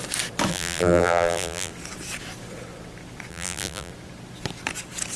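Foil wrapper of a trading card pack crinkling as the cards are pulled out, then faint clicks of the cards being slid and flipped. A brief voiced sound, like a short hum, comes about half a second in and is the loudest thing.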